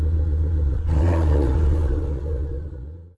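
Chevrolet Monte Carlo SS engine running loudly, revved once about half a second in, then dying away before cutting off suddenly.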